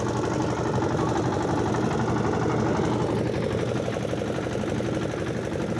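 Motor vehicle engine idling steadily with a fast, even pulse, most likely the parked pickup truck that carries the road-marking gear.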